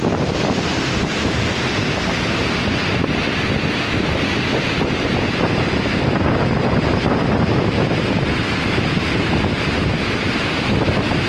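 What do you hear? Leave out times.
Floodwater discharging through a dam's open spillway gates.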